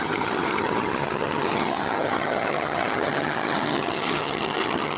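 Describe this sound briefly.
A 15 hp, 1450 rpm electric motor belt-driving a 6-inch turbine pump, running with a steady whine and a rapid, even clatter.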